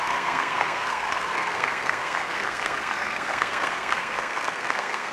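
Audience applauding steadily at the end of a poetry recitation.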